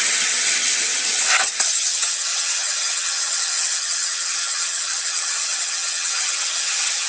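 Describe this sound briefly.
Eastwood Versa Cut 60 plasma cutter torch cutting through a steel drill bit: a loud, steady hiss of the arc and air jet.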